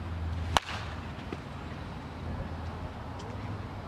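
Baseball bat striking a pitched ball once about a second in: a single sharp crack, with a fainter knock right at the start. A steady low hum runs underneath.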